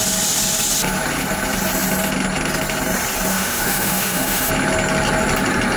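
Wood lathe running with a steady hum while sandpaper is held against the spinning silver maple pot, giving a soft, even hiss of abrasive rubbing on wood.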